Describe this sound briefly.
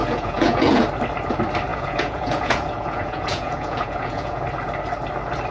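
Scattered clicks and knocks.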